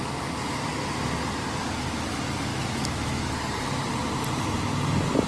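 Steady low background hum, with short louder bursts coming in near the end.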